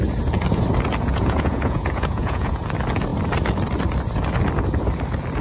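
Strong wind buffeting the phone's microphone: loud, continuous, gusty rumbling with no break.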